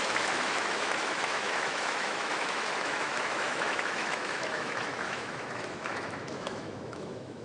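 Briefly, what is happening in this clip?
A hall audience applauding.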